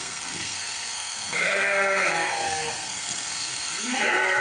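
Sheep bleating twice, two long wavering calls about two and a half seconds apart, over the steady buzz of an electric sheep-shearing handpiece.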